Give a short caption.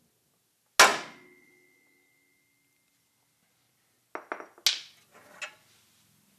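Milwaukee Fuel cordless impact wrench rattling in short bursts, spinning off the steering linkage nuts, with scattered clanks of tools on metal.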